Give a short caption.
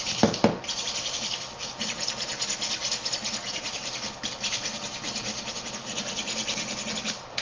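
A nail file sanding a carbon fiber drone frame arm in quick back-and-forth strokes, smoothing down a super-glued delamination repair.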